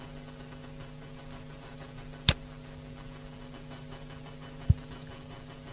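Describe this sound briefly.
Computer mouse clicks.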